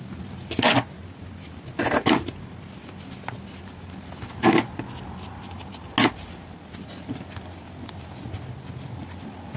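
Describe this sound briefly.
Fabric being smoothed and pinned by hand.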